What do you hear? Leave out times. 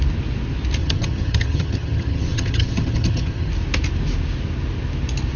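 Computer keyboard being typed on: scattered key clicks in short irregular runs, over a faint low hum.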